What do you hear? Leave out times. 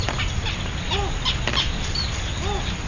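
Marsh ambience: a steady high-pitched insect drone, with rapid chirping trills over it now and then.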